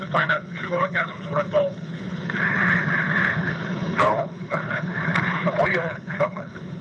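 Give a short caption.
Men talking in an old, low-fidelity recorded interview, the voices thin and muffled over a steady low hum.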